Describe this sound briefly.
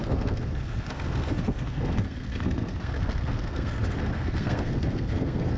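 Dirt bike engine running at idle, with wind buffeting the microphone.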